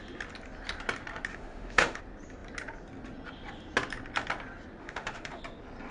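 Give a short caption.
12-gauge shotgun shells being handled and set upright on a metal tray: irregular clicks and clinks of shells against the tray and against each other, with a few louder knocks.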